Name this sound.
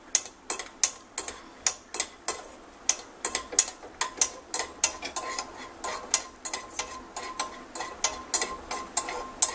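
stirring pan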